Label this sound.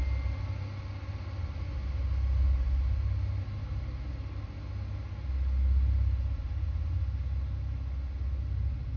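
vehicle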